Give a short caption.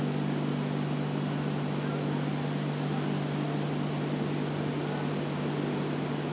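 Steady, loud drone of heavy industrial machinery: an unchanging low hum with a noisy hiss above it.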